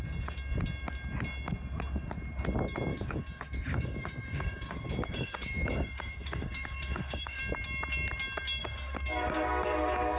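Norfolk Southern freight train's diesel locomotives with a steady low rumble and a string of sharp knocks. About nine and a half seconds in, the multi-chime air horn blows one blast of about two seconds.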